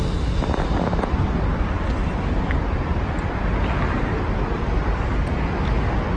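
Wind rumbling on a handheld microphone over a steady outdoor urban background noise, with no distinct event standing out.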